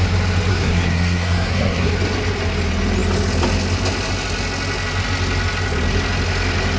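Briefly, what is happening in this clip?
Diesel engine of a construction machine running steadily.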